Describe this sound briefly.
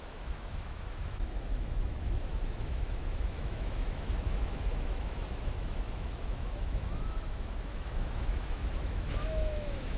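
Wind buffeting the microphone in a heavy, steady low rumble over the continuous wash of surf breaking on the beach.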